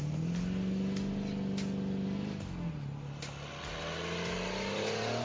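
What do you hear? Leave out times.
Diesel pickup truck engine revving hard under acceleration, its pitch climbing, dropping and climbing again several times.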